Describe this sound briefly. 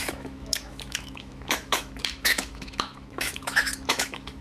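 Close-miked eating by hand: chewing and mouth smacks as snails in their shells and curry are eaten, with frequent irregular clicks of shells and fingers against the plates, over a low steady hum.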